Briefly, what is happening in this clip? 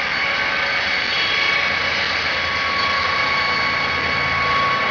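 MJ-1600 log cut-off saw running steadily, its 5.5 kW motor driving a 600 mm circular blade with a steady high whine, as a log is cut into short lengths.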